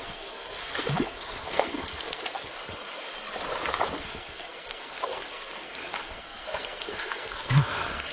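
River water flowing steadily over rocks, with a few short faint sounds over the rush.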